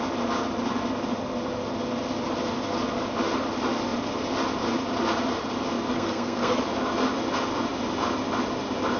Workshop polishing machine
A machine used to polish and machine metal
buff, industrial, machine, machinery, mechanical, metal, polish, polishing, shed, tools, work, workshop